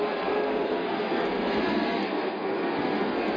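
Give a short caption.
JR Kyushu 305 series electric train running through a subway tunnel, heard from inside the car.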